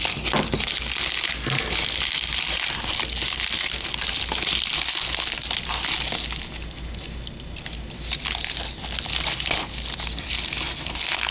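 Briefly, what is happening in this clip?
Plastic bubble mailer crinkling and rustling as it is opened and pulled apart by hand, with scattered sharp crackles.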